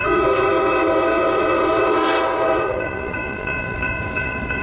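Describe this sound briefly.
Diesel locomotive horn sounding the grade-crossing signal, two long blasts, a short one and a final long one, which mark the train's approach to a road crossing.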